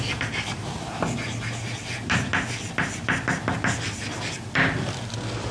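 Chalk writing on a chalkboard: a run of short, faint taps and scratchy strokes as the letters go down, with one sharper tap a little before the end.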